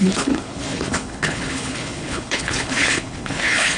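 Hands rubbing and pressing on a diamond painting canvas through its plastic cover film: soft rustling and scraping of the plastic, with a few sharp clicks, as the stiff canvas is pushed flat.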